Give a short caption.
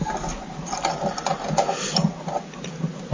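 Light ticking and scraping as the retaining nut on the wire-spool hub of a Parkside PSGS 120 A1 MIG welder is unscrewed by hand.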